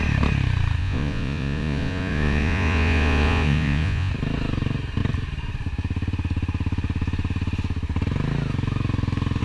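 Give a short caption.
Enduro dirt bike engine being ridden.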